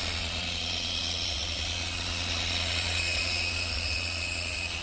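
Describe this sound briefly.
Random orbital buffer with a coarse foam pad running steadily, polishing black wax into a faded powder-coated steel post: a constant motor whine over a deep hum.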